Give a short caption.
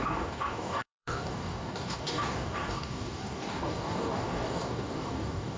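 A dog making a few short, faint whines over steady background noise.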